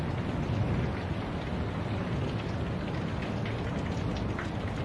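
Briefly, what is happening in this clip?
Steady rain falling, with many scattered drop hits and a low rumble underneath.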